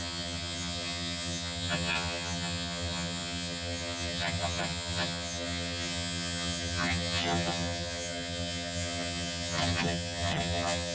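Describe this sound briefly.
A wooden spoon clicks and taps against plastic jars and an enamel mug as powders are scooped out, over a steady hiss.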